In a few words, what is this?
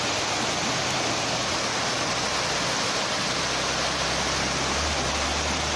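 waterfall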